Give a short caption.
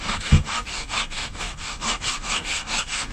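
Hand saw cutting through wood in quick, even back-and-forth strokes.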